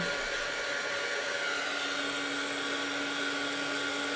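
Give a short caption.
Handheld embossing heat gun running, a steady fan blowing with a motor hum, as it melts embossing powder.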